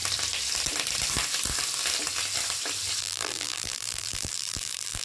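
Cumin seeds and curry leaves sizzling in hot oil in a kadai, with repeated light knocks of a plastic spoon stirring them.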